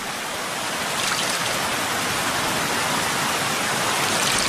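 Steady rush of running water, slowly growing a little louder, with a few faint light ticks over it.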